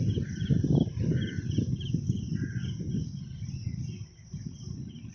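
Wind buffeting the microphone and road rumble from a moving bicycle, easing off briefly about four seconds in. Faint, repeated high-pitched chirping is heard over it.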